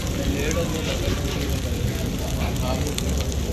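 Low open fire burning under a bent steel truck axle to heat it for straightening: a steady rush with scattered small crackles.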